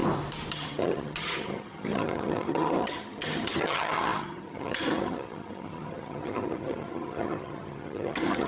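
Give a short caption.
Two Infinity Nado metal spinning tops battling in a plastic stadium, giving repeated sharp, irregular metallic clacks as they collide.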